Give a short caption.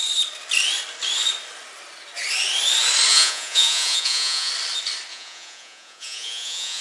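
Radio-controlled car's electric motor and gears whining: several short bursts of throttle.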